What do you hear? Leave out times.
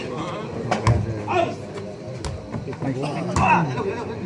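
Footvolley ball being kicked and headed back and forth in a rally.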